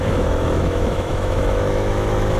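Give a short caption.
Motorcycle engine running under way.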